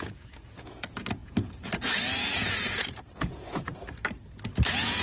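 Cordless power drill with a 10 mm socket spinning off plastic nuts: two short runs of about a second each, one about two seconds in and one near the end, the motor speeding up and slowing down in each. Small handling clicks in between.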